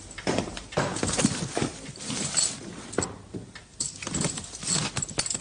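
Footsteps across a wooden floor, then knocks, rattles and light metallic clinks as a suitcase is opened and its contents are rummaged through.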